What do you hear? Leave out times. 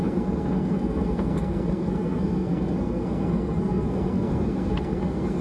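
Steady cabin drone inside a Boeing 737-800 taxiing on the ground: the CFM56-7B engines at low taxi thrust with airflow and rumble through the cabin.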